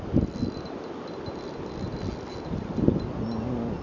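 Flowing river current with wind buffeting the camera microphone, heard as a steady rush broken by irregular low bumps.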